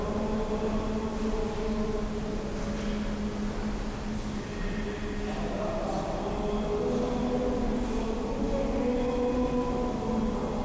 Inside the Church: a chorus, the smashing of the church door, people dropping coins for candles